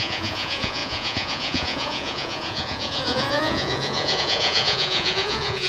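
H0-scale model train running along the layout track, heard close up from on board: a steady rubbing rattle of wheels and mechanism, with a higher rising tone coming in about halfway through.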